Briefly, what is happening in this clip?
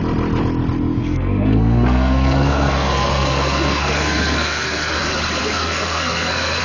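An ATV engine running steadily.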